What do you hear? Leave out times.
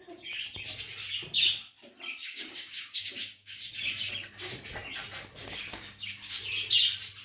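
A colony of budgerigars chattering and chirping continuously in an aviary, with wings flapping as birds flutter between perches.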